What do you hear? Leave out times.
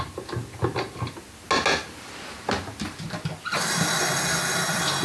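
Light, irregular clicking from the film developing tank as its reel is worked by hand.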